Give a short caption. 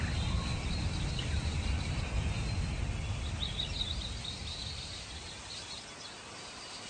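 Flowing stream ambience.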